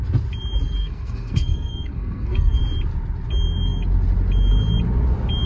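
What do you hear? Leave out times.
Mahindra Scorpio N's engine and road noise heard from inside the cabin while driving.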